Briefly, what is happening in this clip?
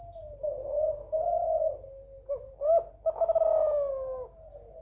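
Female spotted dove of the Kelantan strain (tekukur) cooing, repeating phrases of several smooth coos with short breaks between them. It is the manggung call a female uses to call males.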